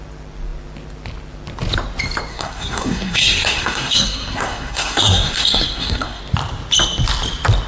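Table tennis rally: after a quiet moment before the serve, the ball clicks in quick alternation off the paddles and the table for several seconds, with brief high squeaks from players' shoes on the court floor.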